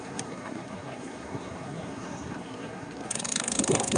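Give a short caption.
Fishing reel clicking rapidly while line is worked against a hooked paddlefish, in two spells.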